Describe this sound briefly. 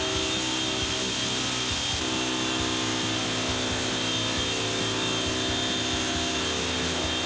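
Pressure washer running steadily, its wand spraying water onto a car's paintwork to rinse off iron-remover chemical.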